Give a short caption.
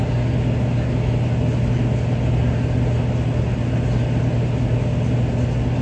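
Miller E2 furnace running in cooling mode, its blower moving air with a steady low hum.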